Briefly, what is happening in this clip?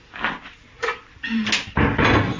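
Kitchen handling sounds: a knife scraping chopped onion off a wooden cutting board into a stainless steel bowl.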